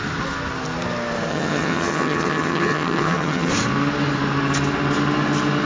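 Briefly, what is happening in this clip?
Snowmobile engine running.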